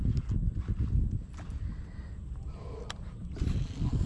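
Wind buffeting an action-camera microphone: an uneven low rumble that eases off in the middle and builds again near the end, with one sharp click about three seconds in.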